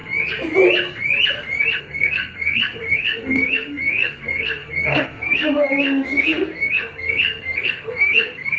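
A bird chirping one short rising note over and over in an even rhythm, about three chirps a second.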